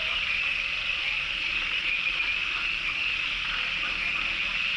蓮華池藥用植物標本園, Yuchi Township - Frogs chirping
Frogs chirping
Binaural recordings
Sony PCM D100+ Soundman OKM II